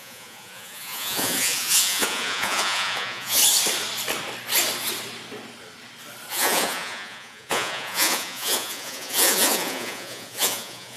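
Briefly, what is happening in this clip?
R/C monster truck driving around a freestyle course: motor and tyres whirring in swells as it accelerates, with repeated sharp knocks and clatters from landings and ramp hits on the concrete, echoing in a large hall. A steady low hum runs underneath.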